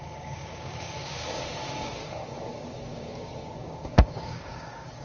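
Razor Edge touchless automatic car wash running around the car, heard from inside the cabin: a steady low hum of the machinery with water spray hissing against the body, swelling about half a second in. A single sharp knock about three and a half seconds in.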